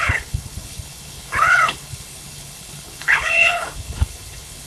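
Domestic cat meowing four times, short calls that rise and fall in pitch, about one every second and a half. Faint low knocks sound underneath.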